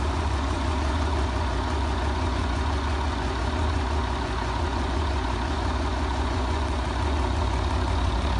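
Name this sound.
diesel engine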